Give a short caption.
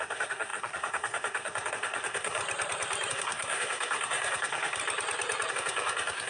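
Single-cylinder diesel engine of a two-wheel hand tractor running steadily under load while it pulls a harrow through dry soil.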